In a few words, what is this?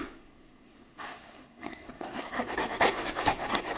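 scissors on cardboard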